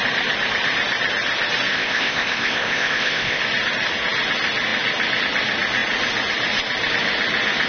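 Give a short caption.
Band sawmill running with its band blade cutting lengthwise through a large log: a steady, unbroken hissing whine of blade and machine.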